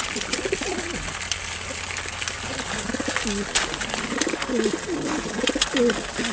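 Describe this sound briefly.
Many homing pigeons crated together, cooing.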